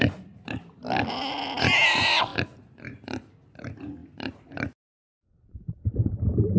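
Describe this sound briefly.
A string of different animal calls. It opens with a fast run of pitched calls and a mix of cries and clicks.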